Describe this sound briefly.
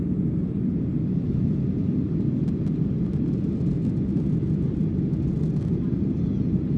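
Aircraft cabin noise in flight: a loud, steady, deep rumble of engines and airflow.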